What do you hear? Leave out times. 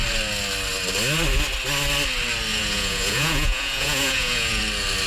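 Honda TRX250R quad's two-stroke single-cylinder engine revving high and falling back again and again as it is ridden hard around a dirt track, with a few sharp knocks along the way.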